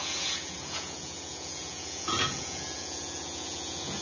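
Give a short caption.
Swift-Cut CNC plasma cutter's torch cutting steel plate, making a steady loud hiss of arc and air that breaks off and resumes a few times.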